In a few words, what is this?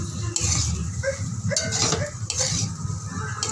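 spoon in wok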